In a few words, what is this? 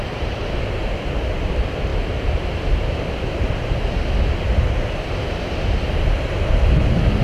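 creek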